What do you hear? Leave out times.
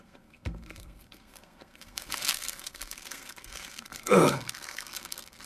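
Paper burger wrappers crinkling and rustling while burgers are handled and eaten.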